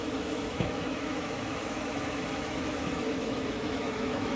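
Rice vermicelli stir-frying in a steel wok over a gas burner: a steady rushing noise from the flame and the frying, with a sharp clink of the metal spatula against the wok about a second in.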